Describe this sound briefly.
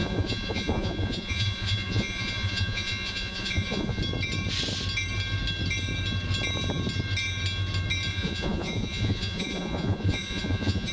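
EMD GP38 diesel locomotive sounding its horn for a grade crossing.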